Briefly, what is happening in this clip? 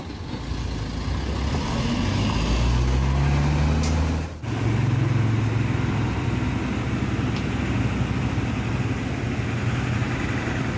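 Truck diesel engines working at low speed.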